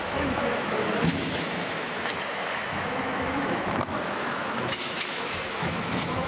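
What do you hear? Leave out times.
Ice hockey rink sounds: skates scraping on the ice, sharp clacks of sticks and puck, and players' voices calling out.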